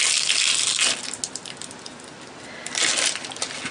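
Packaging crinkling as it is handled: a crackly burst lasting about a second, then quiet, then a shorter crinkle about three seconds in.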